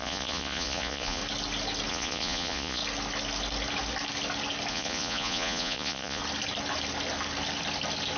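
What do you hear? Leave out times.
Water pouring steadily from an inflow pipe into a gravel aquaponics grow bed, filling it up to the level where the bell siphon will trigger. A faint steady low hum runs underneath.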